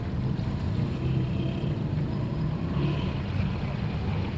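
Pakoras deep-frying in a large iron karahi of hot oil, sizzling and bubbling steadily, over a constant low rumble.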